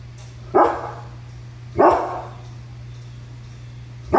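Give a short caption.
Dog growling low.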